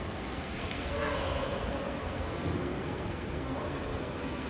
Rijeka, Croatia, Kantrida, SwimingPool - OpeningDays